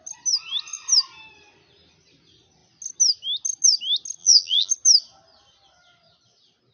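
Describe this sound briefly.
Cinereous tit singing in quick bouts of sharp, high, downward-sliding notes, with softer chattering between.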